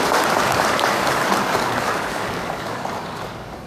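Audience applauding, with sharp claps close by in the first second or so, fading away toward the end.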